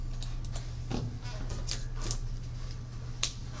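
Classroom room tone: scattered light clicks and taps from students working at their desks over a steady low hum. The sharpest click comes about three and a half seconds in.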